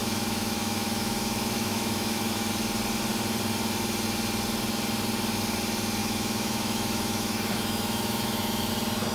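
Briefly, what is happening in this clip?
1995 Haas VF-3 CNC mill taking a cut across a metal block with a milling cutter: a steady machine hum under a hiss from the cut.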